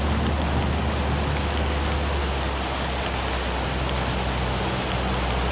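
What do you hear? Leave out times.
Outboard motor of a rigid inflatable boat running at low cruising speed, a steady low hum under a constant hiss of water rushing along the hull and wind.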